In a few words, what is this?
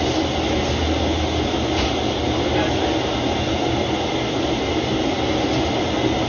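wok burner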